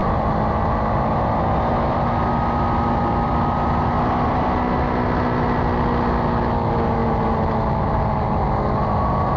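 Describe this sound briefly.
Motorcycle engine running at highway speed, heard from on board over steady wind and road rush.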